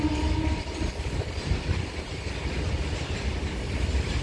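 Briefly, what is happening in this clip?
Approaching MEMU (mainline electric multiple unit) train: a steady low rumble, with its horn sounding five long blasts.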